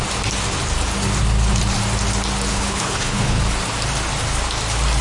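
Steady rain falling, with small drop ticks through the hiss, over a low, steady drone that swells and fades.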